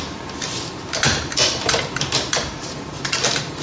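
Irregular light clicks and taps of an O gauge model steam locomotive being handled and set down onto three-rail track, its wheels and body knocking against the rails, the sharpest click about a second in.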